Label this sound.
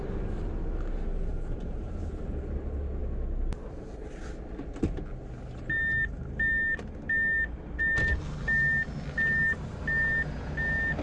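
reversing alarm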